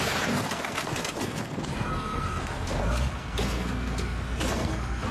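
Sharp knocks and clatter of work on a timber frame, then, from about two and a half seconds in, the low rumble of a heavy machine's engine running. A single short beep comes shortly before the rumble.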